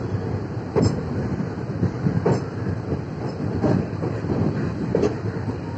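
A moving train's wheels running over rail joints, heard from aboard: a steady rolling rumble with a sharp clack about every second and a half.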